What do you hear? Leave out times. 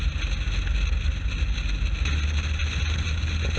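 Rotec radial engine of a Nieuport 28 replica running with its propeller turning: a loud, steady low drone.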